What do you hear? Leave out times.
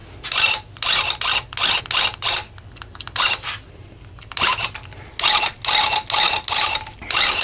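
Electric loop pile tufting gun running in short bursts of rapid mechanical clatter, starting and stopping again and again as it is guided along the backing.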